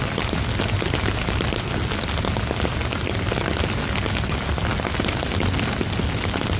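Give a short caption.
Steady rain falling: a constant hiss scattered with many sharp individual drop hits close by.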